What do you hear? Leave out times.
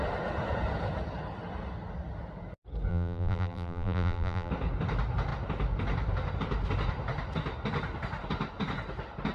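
Kintetsu electric commuter trains passing, the steel wheels rumbling on the rails and clicking over the rail joints.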